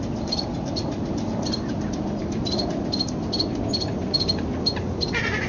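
Repeated short, high chirps at one pitch, coming irregularly about once or twice a second over a low background rumble, with a longer, lower call about five seconds in.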